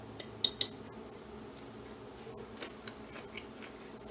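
Mostly quiet kitchen with two small sharp clicks about two-thirds of a second in and a few fainter ticks later: a fork clinking against a glass mason jar as a bite of marinated vegetables is picked out to taste.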